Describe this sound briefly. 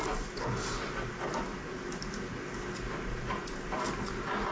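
Handling sounds of a hand crimping tool working a ring terminal onto a wire: scattered small clicks and rubs.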